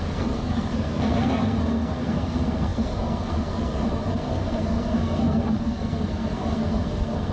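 Steady low rumble of a moving vehicle's engine and road noise, with no distinct knocks or other events.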